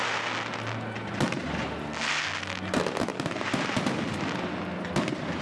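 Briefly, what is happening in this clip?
Aerial fireworks display: shells bursting in an irregular string of sharp bangs.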